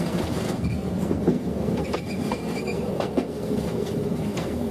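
Double-monocable gondola cabin running through its station, heard from inside the cabin: a steady rumble with a series of sharp clacks and knocks and short high squeaks from the cabin's carriage and the station's guide and drive machinery.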